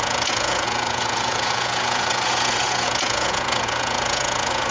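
Steady hiss and low hum of an old-film soundtrack effect, with two sharp pops: one about half a second in and another about three seconds in.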